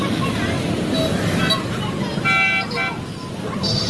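Busy street noise with voices, and a vehicle horn sounding one short steady toot for about half a second past the middle.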